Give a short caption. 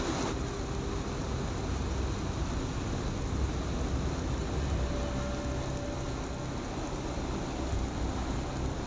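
Heavy rain pelting a parked car and the pavement, a dense, steady hiss.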